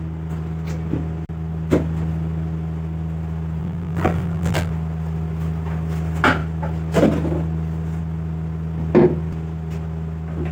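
Cardboard box being handled and opened, with short knocks as the box and electric hand planers are set down on a wooden tabletop; the loudest knock comes about eight and a half seconds in. A steady low hum runs underneath.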